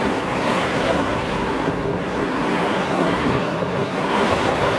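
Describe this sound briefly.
Atlantic surf breaking and washing onto a sandy beach, a steady rushing noise, with wind buffeting the microphone.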